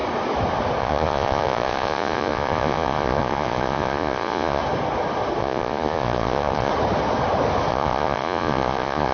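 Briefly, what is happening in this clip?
Freight train of double-deck car-carrier wagons loaded with new cars running through a station at speed.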